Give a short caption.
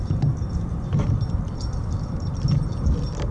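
Long-handled lever rivet tool pumped repeatedly to set a pop rivet through a plastic kayak hull, each squeeze a sharp metallic clack.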